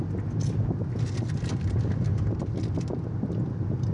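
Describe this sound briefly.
Car cabin noise while driving on a rough, cracked and patched country road: a steady low rumble of tyres and engine, with frequent small clicks and rattles.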